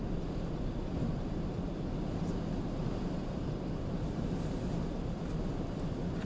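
Steady low rumble of wind and vehicle noise heard from inside a car held up in a snowstorm. About six seconds in, it cuts suddenly to a louder rumble as a snowplough truck comes alongside.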